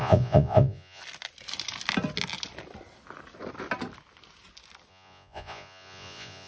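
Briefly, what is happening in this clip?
Concrete block wall work.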